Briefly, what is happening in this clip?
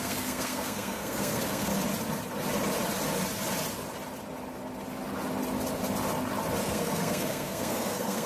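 Excavator engine running steadily under load while its tree attachment cuts and breaks macadamia limbs.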